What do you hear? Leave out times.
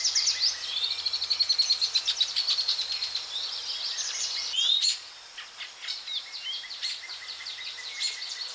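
Several birds singing and calling.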